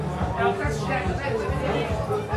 Canada do Porto, São Mateus da Calheta, Portugal - São Mateus
A summer celebration at São Mateus town.
10 August 2019, ~23:00